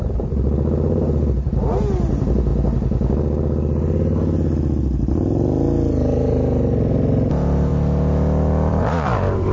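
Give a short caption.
Sport motorcycle engine under way, heard from the rider's seat, its pitch rising and falling with the throttle.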